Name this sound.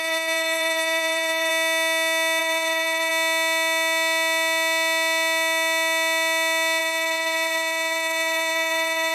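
fire alarm horn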